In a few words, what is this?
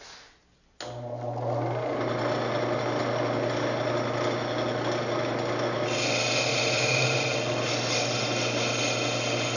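wood lathe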